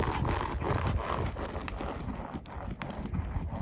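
Horse's hoofbeats on a sand arena as it trots, soft irregular thuds growing fainter as the horse moves away.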